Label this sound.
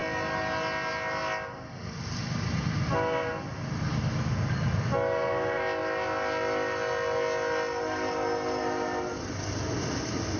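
train horn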